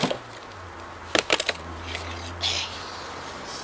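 Sharp wooden knocks as the timber wedges under a brick arch's wooden centring are knocked loose to strike the arch: a couple of knocks at the start, then a quick run of three or four about one and a half seconds in.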